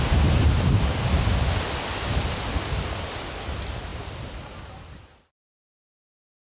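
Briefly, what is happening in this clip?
Wind gusting on the microphone in an uneven low rumble, over choppy lake water lapping, with scattered small clicks.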